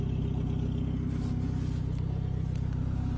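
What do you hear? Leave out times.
Volvo car engine idling steadily after a cold start in the snow.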